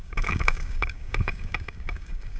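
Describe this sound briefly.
Mountain bike descending a rocky dirt singletrack: the frame and parts rattle, with frequent sharp knocks and clatters as the wheels strike rocks, over a steady low rumble of tyres and air.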